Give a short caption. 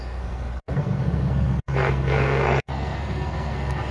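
Steady low rumble of motor traffic.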